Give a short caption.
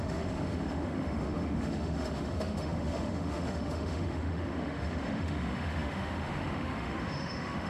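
Stadler Citylink tram-train rolling past on street tram track.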